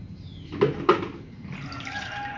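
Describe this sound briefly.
Strawberry juice poured from a plastic pitcher into a pot of thickening atole, with a few light clicks.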